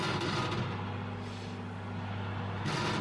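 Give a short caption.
Baking potatoes being put into an oven: three sharp clunks of potatoes and the oven rack over a steady kitchen hum and rush.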